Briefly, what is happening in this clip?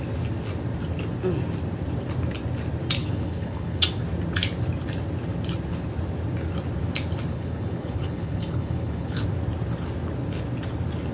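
Close chewing and biting of tortilla-chip nachos topped with sour cream and salsa, with irregular crisp crunches.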